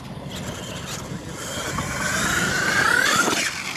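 Radio-controlled monster truck accelerating across dirt: a rising motor whine over tyre and dirt noise, building for a couple of seconds. It falls away about three and a half seconds in as the truck leaves a ramp.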